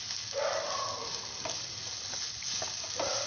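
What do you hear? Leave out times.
Onion, garlic, tomato and fenugreek leaves sizzling in hot oil in a pan, with a steady hiss.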